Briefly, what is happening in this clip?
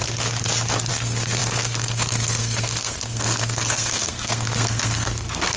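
Plastic zip-top bag crinkling and rustling continuously as catfish pieces are shaken inside it to coat them in breading, with brief pauses between shakes.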